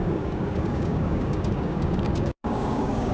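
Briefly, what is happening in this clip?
Road and engine noise inside a moving car.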